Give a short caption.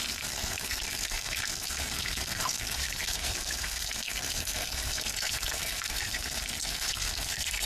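Stream flowing steadily, a continuous murmur full of small trickles and splashes.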